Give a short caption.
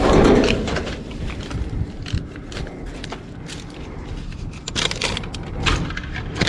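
Rummaging through trash in a dumpster.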